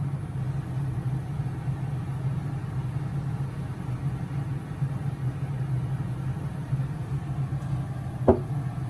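Pot of water and fish bagoong at a rolling boil, bubbling over a steady low hum. A single sharp knock comes near the end.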